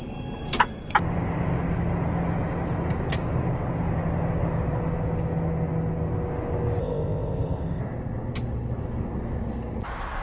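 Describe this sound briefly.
Mercedes-Benz GenH2 hydrogen fuel-cell electric truck on the motorway: loud tyre and road noise with a steady whine as it drives.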